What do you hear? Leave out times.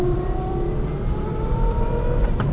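Electric drive of a 72-volt battery-powered Toyota Tercel conversion whining as the car gathers speed, its thin whine rising in pitch, over low road and tyre rumble heard from inside the cabin.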